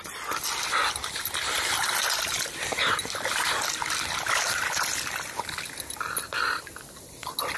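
A dog pawing and wading in shallow lake water at a sandy edge: irregular splashes and sloshing.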